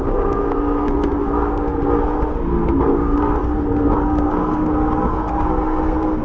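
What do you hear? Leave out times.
Yamaha R1 sport bike's inline-four engine on the road.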